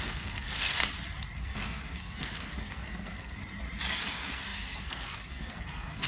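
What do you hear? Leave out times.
Meat on rotisserie spits sizzling over a charcoal fire, with a steady hiss and many sharp crackles and pops as fat drips onto the hot coals.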